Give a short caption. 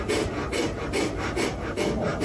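A person doing breath of fire (kapalabhati) yoga breathing.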